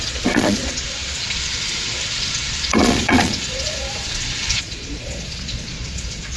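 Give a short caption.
Onions and garlic frying faintly in oil in a steel kadai, a soft sizzle.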